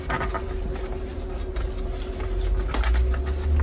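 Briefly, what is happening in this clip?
Sponge scrubbing a plastic washing machine detergent drawer with washing-up liquid: irregular rubbing and small clicks and knocks of the plastic being handled and turned.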